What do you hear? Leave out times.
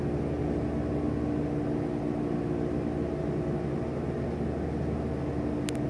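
Steady mechanical hum with several held tones over a low drone, unchanging throughout.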